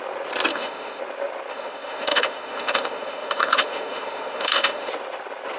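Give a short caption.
Scattered small clicks and metallic clinks of flat-pack furniture assembly: screws and fittings being handled and driven into particleboard panels with a screwdriver.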